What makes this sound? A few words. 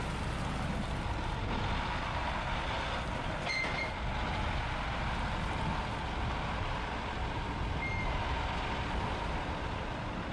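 tractor engine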